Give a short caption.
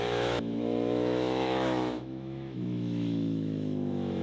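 KTM 1290 Super Duke R Evo's V-twin engine, fitted with a titanium full-system exhaust, ridden hard through corners: the engine note falls under braking and climbs again under acceleration several times.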